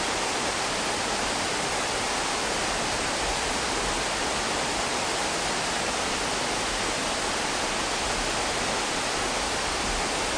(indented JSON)
{
  "title": "Leibstadt AKW, Schweiz - Im Kühlturm eines AKW",
  "date": "2001-10-14 11:43:00",
  "description": "Heiss, feucht, Regen\nNovember 2001",
  "latitude": "47.60",
  "longitude": "8.19",
  "altitude": "324",
  "timezone": "Europe/Zurich"
}